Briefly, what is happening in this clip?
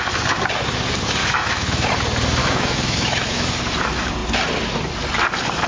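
Wet gravel concrete being tipped from a wheelbarrow and worked with shovels and rakes: continuous gritty scraping and crunching. A steady low machine hum runs underneath.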